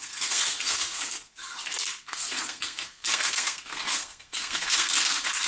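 Plastic food packets crinkling and rustling as they are handled, in a run of uneven crackly bursts with short pauses between.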